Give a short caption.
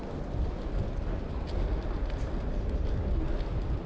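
Wind rumbling on the microphone of a camera riding on a moving bicycle, a low noise that swells and eases.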